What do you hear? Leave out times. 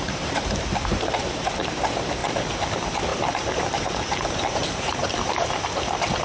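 A dog eating chopped carrot, bell pepper, watermelon, egg and meat from a wooden bowl: quick, irregular crunching and chewing with clicks of teeth and muzzle against the bowl.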